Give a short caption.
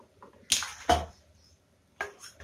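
A long-handled spoon knocking and scraping against the inside of a pressure cooker while stirring a thick vegetable masala.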